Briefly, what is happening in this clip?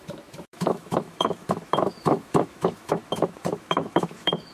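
Stone pestle pounding chillies in a stone mortar.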